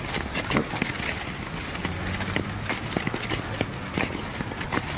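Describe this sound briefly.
Nordic skate blades scraping and gliding over snow-dusted ice, a continuous crackling scrape with many small clicks.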